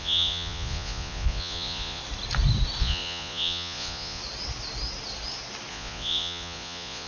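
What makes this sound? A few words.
bird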